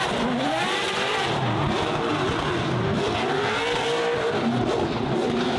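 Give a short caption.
Drift cars, a Nissan 240SX among them, sliding in a tandem battle: engines revving up and down hard with tyres squealing.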